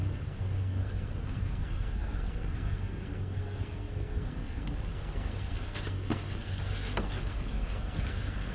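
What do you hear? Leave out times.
Outdoor ambience.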